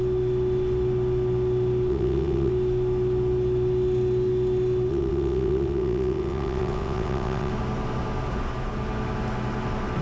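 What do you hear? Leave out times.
G23-powered Honda CRX's engine and exhaust heard from inside the cabin at a steady cruise with road noise, the exhaust cutout open.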